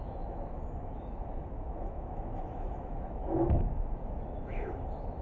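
A single sharp wooden knock about three and a half seconds in as a timber rafter is set against the roof beam, with a fainter knock a second later, over a steady low background rumble.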